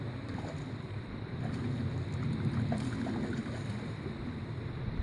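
Creek water running steadily with wind rumbling on the microphone; a hooked brown trout splashes at the surface about halfway through.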